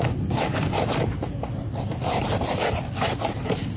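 Irregular scraping and rubbing strokes, two or three a second: packed grass and dirt being scraped by hand off a brush cutter's cutting head and guard.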